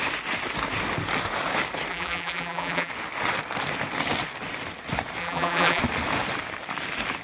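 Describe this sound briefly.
Crumpled newspaper packing rustling and crinkling as a gloved hand digs through it in a cardboard box, close to the microphone, with many small crackles throughout.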